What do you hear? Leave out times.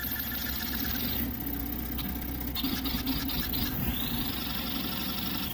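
Vz235 CoreXY 3D printer running very fast moves: its stepper motors whine and buzz.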